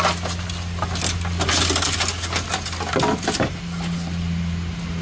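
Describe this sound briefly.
Lengths of dry bamboo knocking and clattering against each other as they are pulled out of a car's boot and gathered into an armful.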